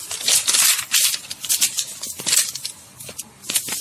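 Paper pages of a book being turned and handled, a series of short crisp rustles.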